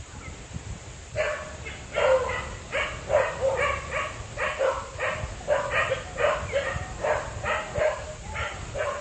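A dog barking over and over in quick, short barks, starting about a second in.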